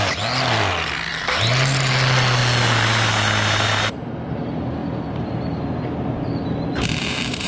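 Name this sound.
angle grinder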